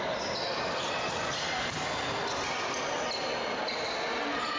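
Indoor volleyball rally: the ball being struck and sneakers squeaking on the hard court, with players calling out. It all echoes in a large gym.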